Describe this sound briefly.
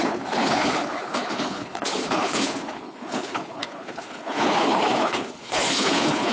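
Steel reinforcing bars in a slab's rebar mesh clanking and rattling against each other and the plywood formwork as workers step on and shift them: a run of irregular metallic knocks and clicks.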